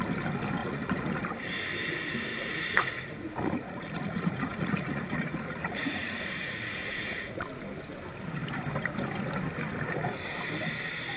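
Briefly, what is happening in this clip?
A scuba diver breathing underwater through a regulator, about six slow breaths: a hiss on each inhale alternates with the bubbling rumble of each exhale. A few sharp clicks cut through.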